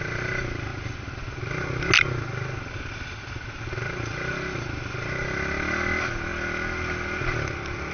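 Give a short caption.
Old Suzuki dirt bike's engine running as it is ridden over rough ground, its pitch rising and falling with the throttle.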